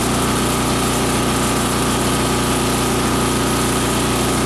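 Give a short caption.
Multi-purpose chopper-shredder-grinder running steadily, its motor and spinning blades giving a loud, continuous machine drone.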